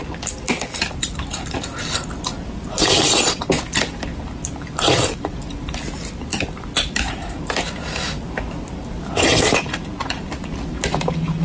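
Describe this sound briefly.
Close-miked eating of braised fish: chewing and bites, with irregular clicks of chopsticks and a metal spoon against the dish.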